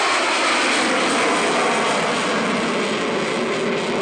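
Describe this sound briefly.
Avro Vulcan XH558's four Rolls-Royce Olympus turbojets at take-off power, a loud jet roar with the Vulcan's howl.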